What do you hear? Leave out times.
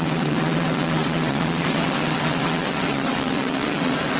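A car engine's steady low drone, heard from inside the cabin, over a constant hiss of heavy rain and tyres churning through floodwater on the road.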